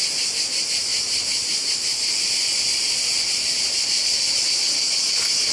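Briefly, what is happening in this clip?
Insects singing in a steady, high-pitched, finely pulsing chorus.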